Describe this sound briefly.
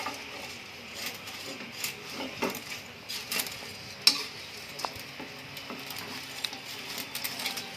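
Metal spatula clinking and scraping against a metal wok as noodles are stirred and tossed, with irregular knocks.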